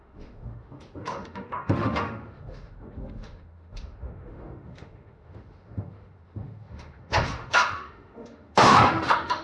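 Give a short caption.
Aluminum livestock trailer's gates and partitions banging and clanging as cattle are shut into a compartment. There is a string of metal slams.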